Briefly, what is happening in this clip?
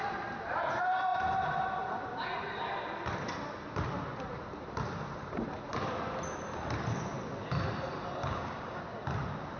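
Sounds of a basketball game in a large echoing gym.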